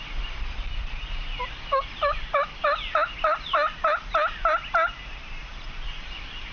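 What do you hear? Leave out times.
Wild turkey yelping: two runs of about a dozen evenly spaced notes.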